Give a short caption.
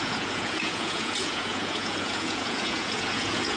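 Tomato and spice masala sizzling in oil in a kadhai, with a perforated metal slotted spoon clicking and scraping against the pan a few times as it is stirred.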